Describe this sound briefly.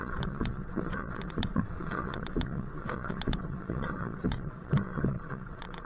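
Single-blade paddle strokes pulling and splashing through the water beside a va'a (outrigger canoe) during a hard sprint, with wind rumbling on the microphone.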